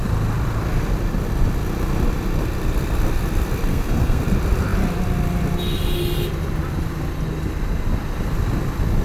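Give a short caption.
Motorcycle riding through town traffic: steady low engine, road and wind noise on the bike-mounted camera's microphone.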